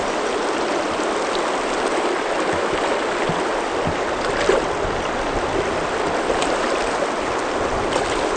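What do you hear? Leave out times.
Steady rush of a shallow river riffle running over gravel and cobbles, with a few faint clicks.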